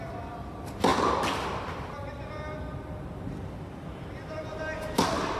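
A tennis ball struck hard by a racket twice, about four seconds apart, each hit a sharp pop that echoes in the indoor hall.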